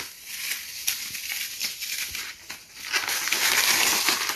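Protective plastic film being peeled off a PEI-coated magnetic spring steel 3D printer build sheet: a stream of small crackles that thickens into a louder peeling hiss about three seconds in.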